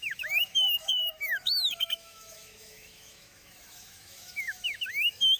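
Oriental magpie-robin singing: two loud bursts of clear whistled phrases with quick up- and down-sliding notes, separated by a pause of about two seconds.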